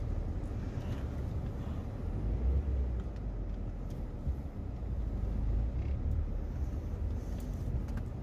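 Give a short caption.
Car driving slowly, heard from inside the cabin.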